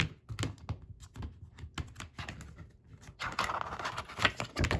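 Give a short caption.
Paper insert being slid out from under the plastic clips of an open DVD case: a run of light clicks and taps.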